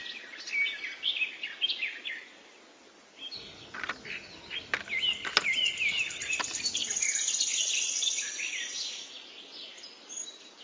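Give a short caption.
Birds chirping and singing in many short, quick calls, with a few sharp clicks in between.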